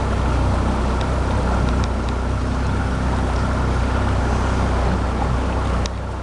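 A Lund fishing boat's outboard motor running steadily at low speed, a deep steady hum under an even hiss of wind and water. It dips a little in level about five and a half seconds in, with a few light clicks.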